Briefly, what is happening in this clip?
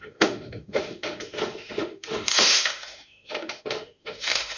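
Hand screwdriver turning screws into the sheet-steel chassis of a PC cabinet, with the panel handled alongside. Irregular metal clicks, scrapes and rustles come in short runs with brief gaps between them.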